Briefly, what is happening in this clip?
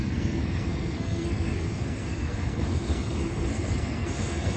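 Double-stack container freight cars rolling past on the track: steady wheel-and-rail noise with clattering over the rail joints and some wheel squeal.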